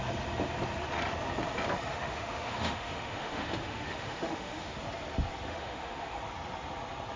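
Miniature 15-inch-gauge steam locomotive moving slowly, with a steady hiss of steam escaping low down near its cylinders and a single sharp knock about five seconds in.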